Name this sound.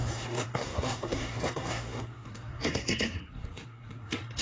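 spoon stirring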